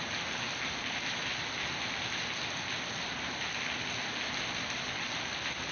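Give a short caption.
Steady rain falling on a wet stone-paved yard, the drops splashing on the flagstones in an even, unbroken hiss.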